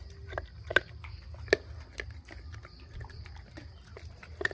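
Gray langurs crunching dry chickpeas close by: irregular crisp clicks and cracks, a few sharper than the rest.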